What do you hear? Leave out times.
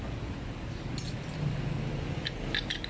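Small metal clicks and clinks, irregularly spaced, as a metal locking rod and tool knock against a brush cutter's aluminium gearbox and trimmer head while the head is worked loose on its shaft.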